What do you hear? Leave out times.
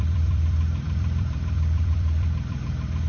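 1979 BMW 635CSi's straight-six engine idling steadily.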